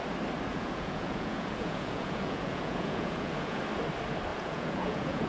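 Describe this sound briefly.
Steady wash of ocean surf breaking and running up a sandy beach, with some wind.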